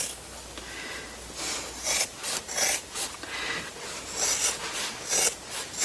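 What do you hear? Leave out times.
Fabric scissors snipping again and again, trimming the seam allowance of the sewn bag's layered exterior and lining fabric.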